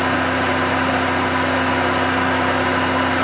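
Steady hum and hiss of small cooling fans running, with several held tones under it; a faint click just before the end.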